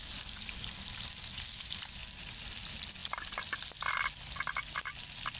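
Catfish frying in a pan over a small wood-fired hobo stove: a steady sizzle, with a cluster of short crackles in the second half.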